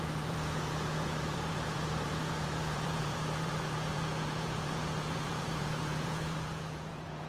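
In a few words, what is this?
river water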